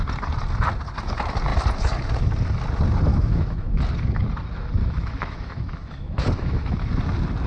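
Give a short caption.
Mountain bike descending a rocky trail: wind buffeting the microphone with a steady rumble, over the hiss of tyres on rock and gravel and the scattered clicks and knocks of the bike rattling over bumps.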